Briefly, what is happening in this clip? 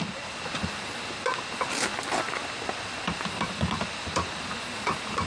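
Camping gear being handled while a screen tarp is pitched: scattered irregular clicks, knocks and rattles, with a couple of duller thuds.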